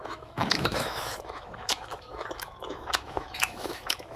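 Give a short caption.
Close-up eating sounds from people eating mutton curry and rice by hand: wet chewing and lip-smacking, with many sharp mouth clicks throughout.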